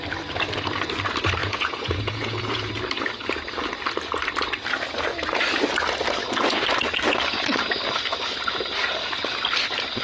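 Puppies eating together from a shared tile of food, a steady wet chewing and lapping made of many small clicks and smacks. About six seconds in, a quick run of several loud, sharp sounds stands out above the eating.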